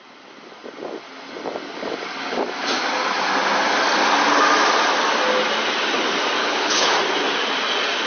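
Regional train led by an Aln 663 diesel railcar running past on the rails, growing louder over the first few seconds as it draws alongside. Two short sharp noises come about three and seven seconds in.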